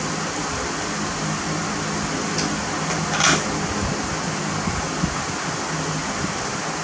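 Steady hum and hiss of a running electric fan or air conditioner, with one short, sharp noise about three seconds in.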